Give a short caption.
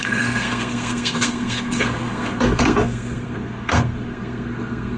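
Metal clicks and clanks of a hand-held lead sinker mold being handled and set under a bottom-pour lead pot.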